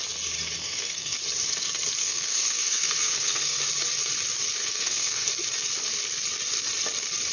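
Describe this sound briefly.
Sliced onions sizzling steadily in hot oil in a stainless-steel pressure cooker pot.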